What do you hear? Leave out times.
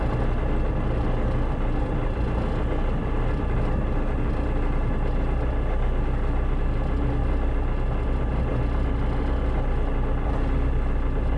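Diamond DA-20's single piston engine and propeller idling steadily as the plane rolls slowly along the runway.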